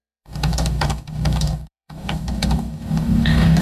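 Typing on a computer keyboard: a quick run of key clicks starting about half a second in, in two bursts with a short pause between, as a short line of text is entered.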